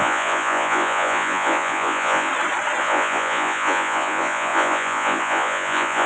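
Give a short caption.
Heavy rain falling steadily, a continuous even hiss.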